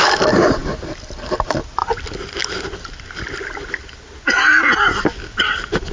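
Water splashing and streaming off a waterproof camera as it is lifted out of a lake: a loud splash right at the start, then scattered drips and small clicks. A short voice-like sound comes about four seconds in.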